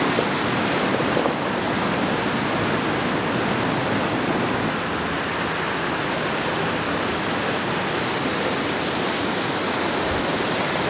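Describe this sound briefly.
Flash-flood water from a thunderstorm rushing across a street, a steady, loud rush of water.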